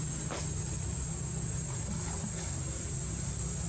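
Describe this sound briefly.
Steady high-pitched drone of insects, like cicadas or crickets, over a louder steady low rumble.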